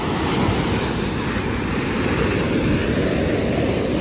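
Ocean surf breaking on a sandy beach: a steady, low rush of waves from a rough sea.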